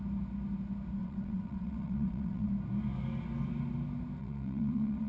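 A vehicle engine running steadily, heard from inside a car's cabin, its pitch rising slightly a few seconds in.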